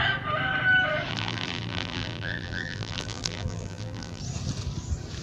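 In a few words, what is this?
rooster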